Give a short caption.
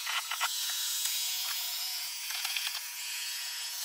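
Proscenic M7 Pro robot vacuum running on standard mode across carpet, played back sped-up.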